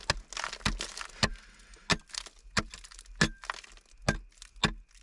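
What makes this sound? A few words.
pick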